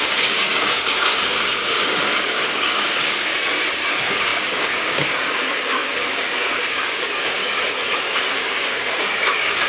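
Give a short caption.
Battery-powered Plarail toy trains running on plastic track: a steady high motor whir with constant fine clicking of the wheels on the track.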